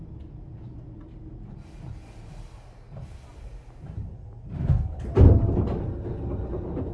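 Sliding passenger doors of a Hankyu 8000-series train working: a short hiss of air, then loud knocks and a heavy thud about five seconds in as the doors shut, over the low hum of the standing train.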